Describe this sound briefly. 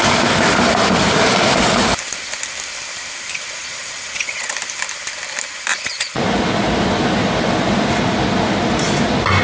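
Leafy greens sizzling in a hot frying pan.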